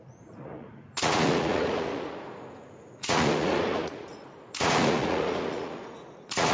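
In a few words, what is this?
machine gun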